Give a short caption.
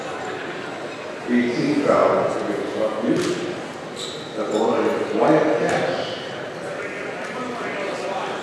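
Spectators chattering in an echoing gymnasium, with a few sharp knocks of a basketball bouncing on the hardwood floor.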